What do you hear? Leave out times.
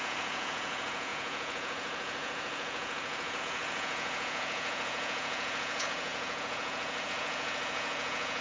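Vintage tractor engine running steadily.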